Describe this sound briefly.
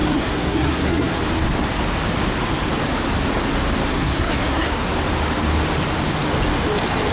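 Steady rushing of river water spilling over a low weir in a narrow concrete channel.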